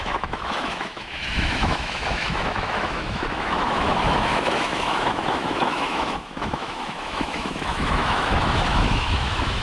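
Wind buffeting the microphone: a steady, loud rush with a low rumble.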